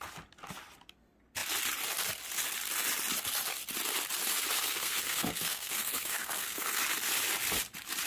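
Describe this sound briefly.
Tissue paper in a shoebox crinkling and rustling as it is handled and pulled apart.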